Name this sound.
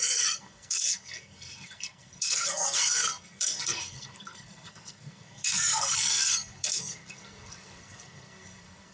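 spatula stirring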